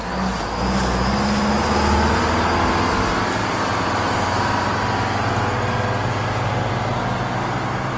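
Detroit Diesel 8V71, a two-stroke V8 diesel, in a 1968 MCI-5A bus, running steadily as the bus pulls away, the sound fading slowly over the last few seconds.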